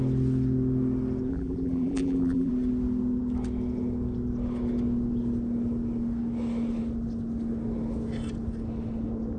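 A steady motor drone with a low hum and overtones, holding one pitch and slowly fading, with a few faint clicks over it.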